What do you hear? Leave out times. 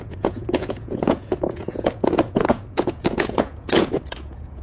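Handle of a pair of pliers pressing a rubber window seal into an RV window frame's channel.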